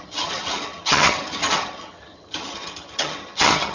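Dell ReadyRails sliding server rail being pulled out and pushed back in by hand: a series of short metallic sliding clatters and clicks, loudest about a second in and again near the end.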